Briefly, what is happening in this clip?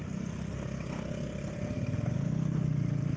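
Small automatic motor scooters riding past one after another, their engines running at low revs.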